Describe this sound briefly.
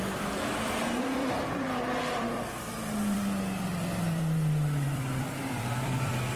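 High-performance car engines driving past one after another, revving up and easing off in long rising and falling sweeps.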